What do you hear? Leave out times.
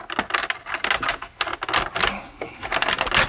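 Plastic case parts of a Tandy TRS-80 Model 200 portable computer being handled and pressed into place: a run of irregular sharp clicks and snaps.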